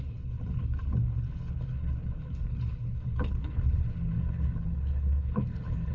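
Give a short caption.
Boat engine running steadily, a low hum with irregular short knocks over it.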